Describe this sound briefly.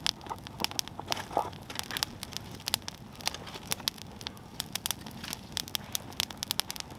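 Small campfire of dry grass and twig kindling crackling, with many irregular sharp pops as the newly lit kindling catches.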